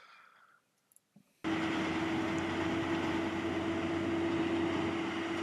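Farm tractor's diesel engine running steadily, with a constant whine over the engine noise; it cuts in suddenly about one and a half seconds in, after near silence.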